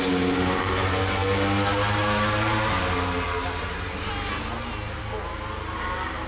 Moto grand Prix ... Free practice one ... International Pit Straight ... Silverstone ... open lavaliers on T bar ...